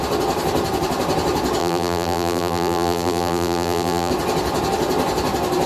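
Steady mechanical drone of a running workshop machine, with a can of WD-40 being sprayed through its straw onto the seized engine's cylinder-head bolts.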